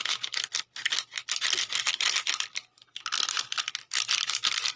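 Foil sachet of powdered probiotic shaken and crinkled by hand over a plastic water container, in three bursts of fast, sharp rattling with short pauses between.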